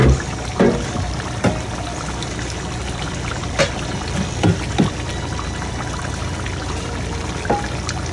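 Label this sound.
simmering sauce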